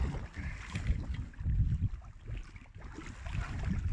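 Wind buffeting the microphone in uneven gusts, with water slapping and splashing against the side of a small inflatable boat as a hooked tope is gripped at the surface.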